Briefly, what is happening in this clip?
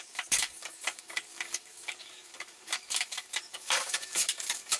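Sheet-metal inner fender brace of a 1963 Chevy C-10 pickup tapping and clinking against the fender panel as it is handled and shifted into place by hand: irregular sharp metal clicks, some in quick clusters.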